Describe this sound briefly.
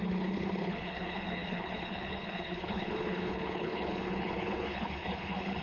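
Motorcycle engine running on the move.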